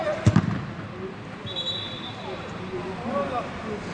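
A football thudding once about half a second in, with faint shouts of players on the pitch around it.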